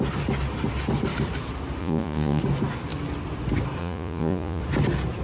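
Hands pressing, patting and turning a ball of pizza dough in a wooden bowl of flour: irregular soft pats and rubbing, over a steady low hum.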